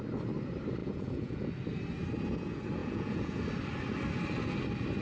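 Boeing 767-300ER's twin jet engines at taxi power: a steady low rumble with a faint high whine that grows a little stronger partway through.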